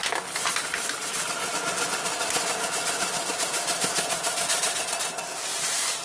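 Granulated sugar poured in a steady stream into a stainless steel pot of simmering cranberry sauce: a dense, grainy hiss full of fine crackles.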